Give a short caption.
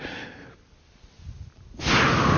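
A man breathing hard while exerting himself through squats.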